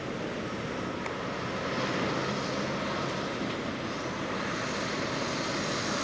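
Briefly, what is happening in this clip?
Kenworth W990 semi truck's diesel engine running with tyre and road noise as it approaches and passes.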